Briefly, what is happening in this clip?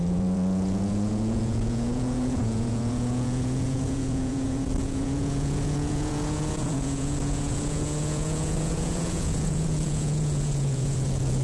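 MV Agusta Brutale 800RR's 798 cc inline-three engine running under way, its pitch rising and falling with the throttle.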